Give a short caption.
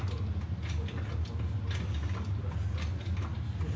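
Irregular metal knocks and clinks as a heavy gearbox hanging from a shop crane's chain is worked free of the backhoe loader's frame, over a steady low hum.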